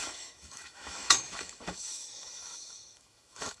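Rustling and handling noise from a hand-held camera and things being packed into a bag, with a sharp click about a second in and a softer one shortly after.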